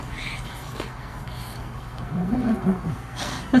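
A quiet room, then from about halfway a woman's soft, wordless voice and laughter, turning into speech near the end.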